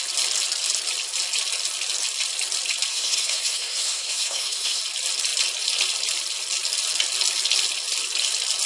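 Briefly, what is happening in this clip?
Kitchen tap running in a thin, steady stream that splashes into a stainless steel sink, while a Bengal cat laps at the falling water.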